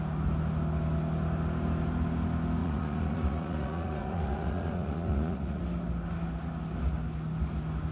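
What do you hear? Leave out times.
Race car engine heard from on board during a race.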